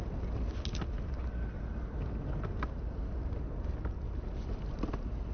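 Steady low rumble of a pet stroller rolling over pavement, heard from inside the stroller, with a few sharp clicks and rattles.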